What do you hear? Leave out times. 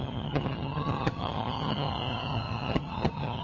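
Aerial fireworks display: a rapid, irregular string of sharp bangs and cracks from shells bursting overhead over a low rumble.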